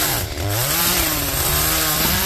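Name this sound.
chainsaw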